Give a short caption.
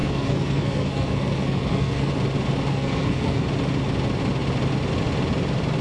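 Van's RV-12's Rotax four-cylinder engine running steadily at low power through the landing rollout, heard inside the cockpit as an even drone.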